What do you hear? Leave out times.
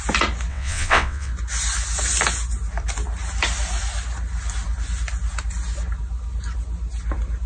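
Glossy magazine pages handled and turned by hand.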